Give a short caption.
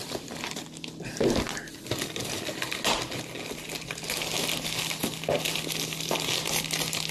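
Packaging crinkling, rustling and tearing as a parcel is opened by hand, with a few sharp knocks and clicks.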